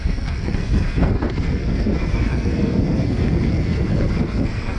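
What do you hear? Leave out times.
Wind buffeting the microphone and a Polygon Siskiu T7 mountain bike's tyres rolling fast over a dirt trail, with scattered knocks and rattles from the bike over bumps and roots.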